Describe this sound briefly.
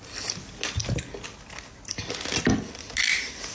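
Handling sounds from food on a plate and a bottle of pomegranate molasses: scattered small clicks and crinkles.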